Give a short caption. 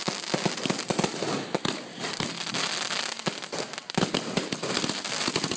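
Aerial fireworks going off in quick succession: a dense run of bangs and crackling bursts.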